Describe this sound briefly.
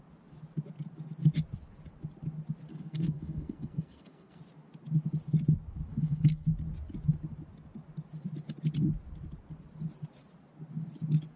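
Screwdriver and small metal parts of a Zenith 30IZ carburettor clicking, tapping and scraping as the carburettor is taken apart by hand on a metal bench top.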